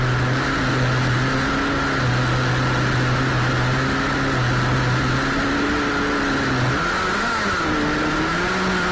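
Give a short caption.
Radio-control jersey skiff model boat's motor running under way, picked up by a camera on the boat's deck along with a constant rush of water and wind.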